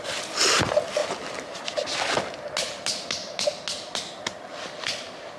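Benchmade Leuku 202 bushcraft knife carving a softwood stick into a feather stick: one louder scrape about half a second in, then a run of quick, sharp shaving strokes, roughly three a second, that stops shortly before the end.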